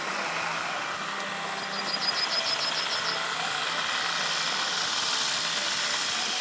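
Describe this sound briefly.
Twin DLA 32 petrol engines of a large RC Transall C-160 scale model droning steadily on a low landing approach, getting slightly louder as the plane comes closer.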